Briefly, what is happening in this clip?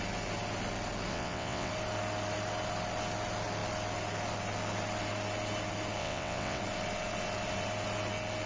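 Army helicopter hovering low: a steady turbine whine over constant rotor noise, unchanging in pitch.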